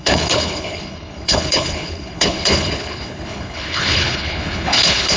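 Small hammer tapping the rim of a rusty brake drum on a TVS three-wheeler, four pairs of quick ringing metallic clinks. The taps break the rust holding the drum so it can be worked off the axle hub.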